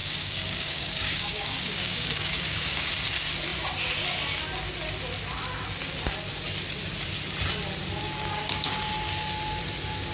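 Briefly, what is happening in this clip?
Breadcrumb-coated chicken fillets frying in hot oil in a wok: a steady crackling sizzle.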